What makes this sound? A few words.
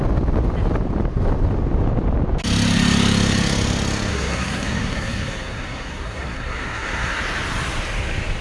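vehicle and pressure washer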